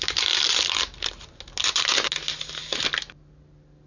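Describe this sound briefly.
Cardboard box being opened and a disposable camera's clear plastic wrapper crinkling and tearing as it is pulled off.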